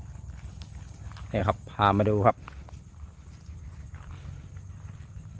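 Footsteps crunching softly on a gravel and grass track, with a faint steady high-pitched whine underneath.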